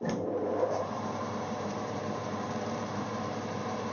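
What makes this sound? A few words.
milling machine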